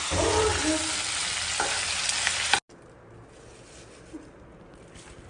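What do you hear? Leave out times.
Food sizzling in a hot frying pan.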